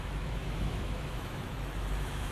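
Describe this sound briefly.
City street traffic: a steady low rumble of passing cars and buses.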